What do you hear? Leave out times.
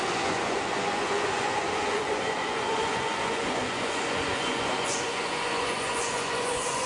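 Keihan electric commuter train running past and accelerating, its motor whine rising slowly in pitch over rail and wheel noise.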